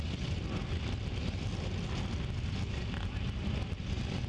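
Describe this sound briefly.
Dozens of motorcycles, many of them Harley-Davidson V-twin cruisers, riding slowly past together in a procession: a dense, steady, low engine sound.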